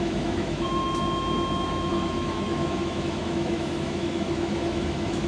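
Steady electrical and ventilation hum inside a DLR train standing at a station. About a second in, a steady high beep-like tone sounds for about two and a half seconds.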